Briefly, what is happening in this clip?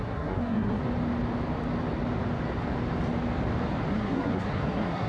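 E956 ALFA-X Shinkansen test train pulling slowly into a station. It makes a steady rumble with a low hum that grows gradually louder as it approaches.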